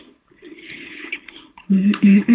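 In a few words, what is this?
kitten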